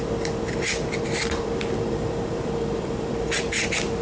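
Vegetable peeler scraping the skin off a butternut squash in a few short, faint strokes, three in quick succession near the end, over a faint steady hum.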